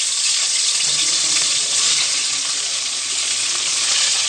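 Fish pieces sizzling as they fry in hot mustard oil in a kadhai: a steady hiss.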